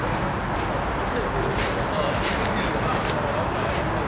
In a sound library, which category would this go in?
Soundscapes > Urban